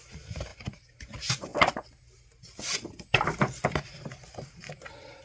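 Comic books being handled in a cardboard box: irregular rustling and sliding of glossy paper covers with a few light knocks against the cardboard.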